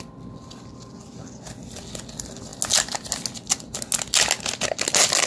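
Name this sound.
cellophane wrapper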